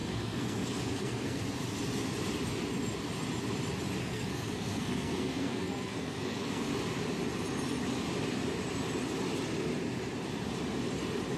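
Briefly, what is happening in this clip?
Freight train of open coal wagons rolling past close by: a loud, steady rumble of steel wheels on the rails.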